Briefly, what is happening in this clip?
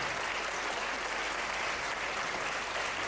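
Studio audience applauding a correct answer: steady, even clapping from many hands.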